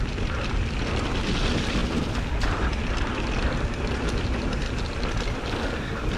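Mountain bike riding fast down a dirt trail: heavy wind rumble on the action camera's microphone, with tyre noise and a steady scatter of small rattles and clicks from the bike on rough ground.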